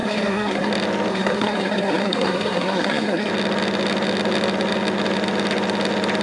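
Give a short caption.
Steady drone of a B 81500 AGC bimode railcar heard from inside the passenger cabin, its diesel engines running at an even pace.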